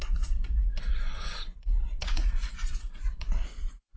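Stylus scratching across a graphics tablet surface in quick, irregular brush strokes.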